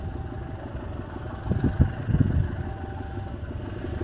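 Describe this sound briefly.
KAI CC206 diesel-electric locomotive hauling a passenger train, its engine and running gear growing steadily louder as it approaches.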